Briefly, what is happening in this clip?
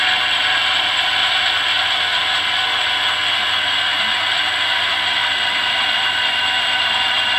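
Dynamic balancing machine spinning a Ducati M900 flywheel for a balance measurement. The steady mechanical whine is made of several tones; it slowly falls in pitch and fades a little.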